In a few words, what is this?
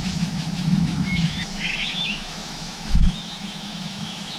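engine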